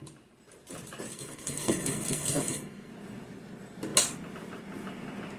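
Sewing machine stitching a seam in dress fabric: a burst of rapid stitching lasting about two seconds, then a quieter, steadier stretch, with one sharp click about four seconds in.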